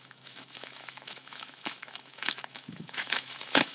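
Bubble wrap and plastic packaging crumpled by hand: irregular crinkling crackles, the loudest one near the end.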